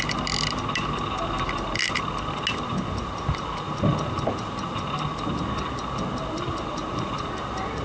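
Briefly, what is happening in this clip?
Burlington 21-jewel pocket watch ticking, rapid and even, close to the microphone.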